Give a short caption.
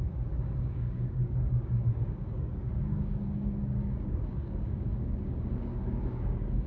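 Low, steady rumble of a car's engine and road noise heard from inside the cabin while creeping in slow traffic.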